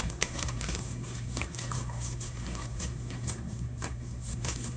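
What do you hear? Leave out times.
Crinkling and tearing of packaging as a t-shirt is unpacked: a run of small crackles over a low steady hum.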